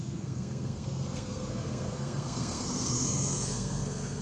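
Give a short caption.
A motor engine running steadily in the background.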